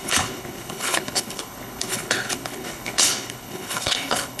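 A stack of NBA Hoops basketball cards being flipped through by hand, each card slid off the front of the stack with a short, sharp card-on-card scrape. About eight come at irregular intervals.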